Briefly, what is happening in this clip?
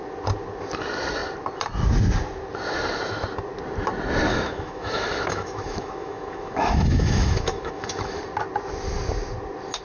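Plastic smart-plug case being pried open with tools at its glued seams and corners: scattered sharp clicks and snaps, with three louder low rustling bumps of handling.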